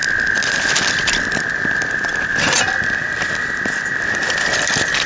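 Small wood fire of birch bark and twigs crackling and popping in a folding stainless-steel twig stove, with a sharper pop about two and a half seconds in. A steady high-pitched drone runs underneath.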